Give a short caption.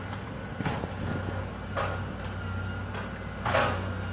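Tracked CAT excavator's diesel engine running steadily during demolition of a wood-frame house, with a handful of sharp cracks and crashes from timber and debris being broken and dropped.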